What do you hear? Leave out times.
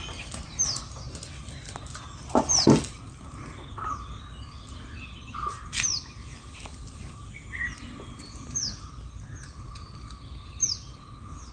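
A small spitz-type dog making scattered short sounds, yaps and sharp clicks, moving about on a stone floor.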